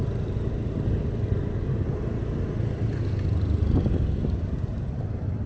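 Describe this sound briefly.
Steady low rumble of engine and road noise from a vehicle riding through city traffic.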